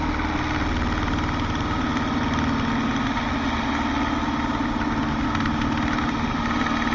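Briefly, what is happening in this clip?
Mudry CAP 10C's four-cylinder Lycoming engine and propeller heard from inside the cockpit, running loud and steady.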